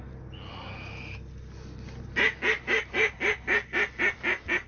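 Mallard-type quacking: a short call about a second in, then from about two seconds in a loud, rapid, evenly spaced run of quacks, about four or five a second.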